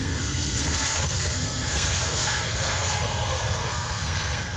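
Airbus A320neo's twin Pratt & Whitney geared turbofan engines at takeoff thrust as the airliner speeds down the runway and rotates: a loud, steady jet roar with a deep rumble and a faint high whine.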